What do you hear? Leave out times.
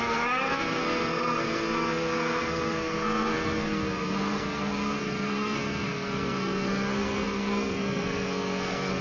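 Motorcycle engine running at fairly steady high revs, its pitch drifting slowly.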